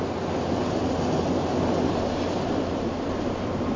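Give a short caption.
Ocean surf washing onto a beach: a steady rush of waves that swells and eases.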